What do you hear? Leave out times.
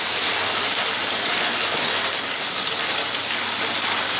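Small plastic model-coal granules rattling down a Faller conveyor belt and coal-loading chute into Märklin model hopper wagons, with the wagons rolling on the track beneath.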